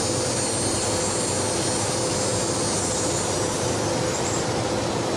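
Outdoor ambience with a steady high-pitched chorus of insects calling in the background, swelling briefly a few times.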